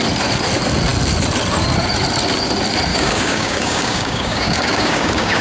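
The brushed electric motor and drivetrain of a Traxxas 1/10 Ford Fiesta ST Rally RC car whine at high pitch as it drives fast on dirt, the pitch rising and falling with the throttle. Heavy wind rumbles on the microphone throughout.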